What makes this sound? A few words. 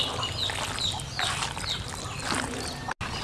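chick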